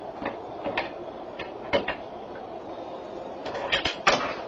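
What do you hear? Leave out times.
Red fox chewing crunchy treats: a few sharp, separate crunching clicks.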